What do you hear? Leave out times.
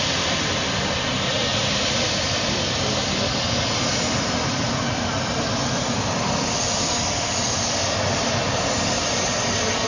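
Turbofan engines of an Embraer regional jet taxiing past, a loud, steady jet engine noise that holds through the whole passage.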